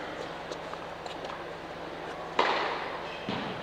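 Tennis ball knocks echoing in a large indoor tennis hall. A sharp knock comes about two and a half seconds in and rings on in the hall, then a duller thump follows about a second later, over faint scattered taps and a low steady hum.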